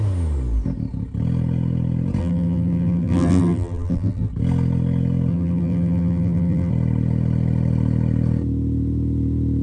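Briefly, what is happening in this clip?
Can-Am Maverick X3 Turbo's turbocharged three-cylinder engine, breathing through an Ironclad Industries Reaper catless downpipe and valved muffler, being revved in throttle blips.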